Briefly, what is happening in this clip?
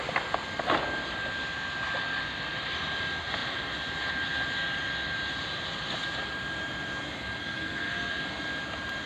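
Handheld hot-air plastic welder running steadily, a rushing blower noise with a thin high whine, as its nozzle heat-welds a seam in dam liner sheeting.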